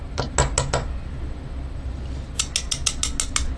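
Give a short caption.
Small, sharp metal clicks from tweezers and the brass parts of an American Lock 1100 series padlock cylinder being handled during reassembly. A few scattered clicks come first.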